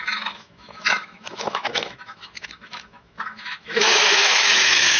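Light scraping and clicking of a drill bit against a broken bolt in a scooter engine's casing. About four seconds in, the electric drill starts abruptly and runs at full speed, boring a hole through the bolt so it can be extracted.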